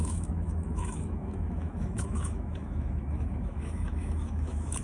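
A bite into a fried hush puppy and chewing, with a few faint short crunches, over a steady low rumble of the car cabin.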